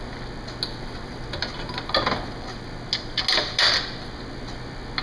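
Clicks, taps and a short scrape from hands working the white plastic cap and locking pin of a TV flex-arm mount, with two sharper clicks a few tenths of a second apart about three and a half seconds in.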